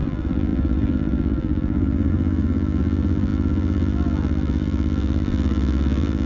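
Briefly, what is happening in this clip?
Dirt bike engine running as it is ridden.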